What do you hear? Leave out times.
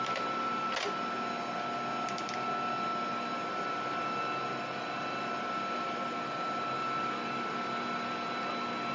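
Sharp metallic clacks as a helicopter's window-mounted machine gun is worked by hand.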